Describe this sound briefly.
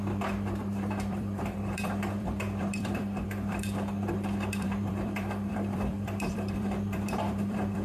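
Midea front-loading washing machine in its wash cycle: a steady motor hum under the clatter and clicking of wet clothes tumbling in the drum.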